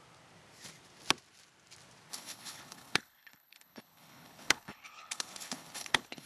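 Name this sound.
axe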